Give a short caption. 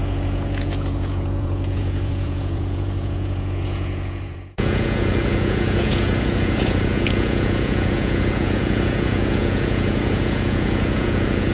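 A vehicle engine idling steadily, a low, even hum that does not change pitch.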